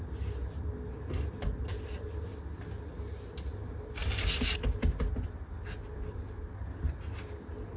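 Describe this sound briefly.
Soft handling sounds as ciabatta dough is folded and shaped by hand: light taps, rubbing and scraping.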